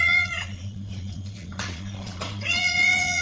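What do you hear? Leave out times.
Domestic cat meowing.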